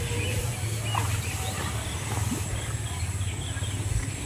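Scattered short bird calls, likely domestic fowl, over a steady low background hum.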